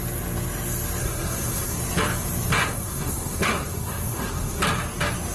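Sharp metallic clicks and knocks from a ratcheting HVAC service wrench working the stem of an air-conditioning condenser's service valve, opening it after the line set has been evacuated. About five clicks come at uneven intervals over the second half, over a steady low machine hum.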